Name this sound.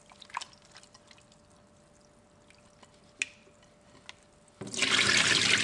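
water tap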